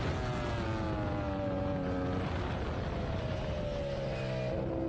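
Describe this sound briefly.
Onboard sound of a Ducati Desmosedici MotoGP V4 engine at racing speed, its pitch climbing in steps through upshifts.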